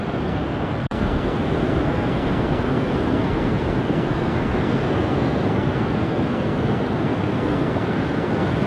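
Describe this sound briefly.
Steady wash of surf breaking on a beach, mixed with wind buffeting the microphone.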